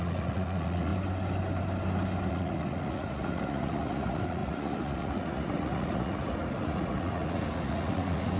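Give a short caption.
Kubota DC-60 combine harvester's diesel engine running steadily as the machine cuts and threshes lodged, waterlogged rice: a low engine hum over the broad noise of the working machinery.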